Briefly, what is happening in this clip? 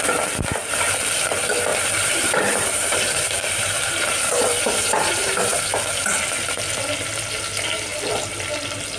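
Green chillies, crushed garlic and whole spices (cumin, cinnamon, black pepper) sizzling in hot oil in a stainless steel pot.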